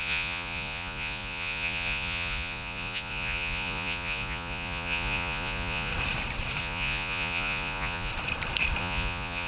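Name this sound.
skis on snow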